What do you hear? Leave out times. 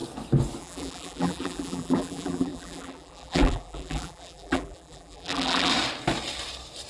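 Soapy sponge squeezed and squished by a gloved hand in thick foamy cleaning paste.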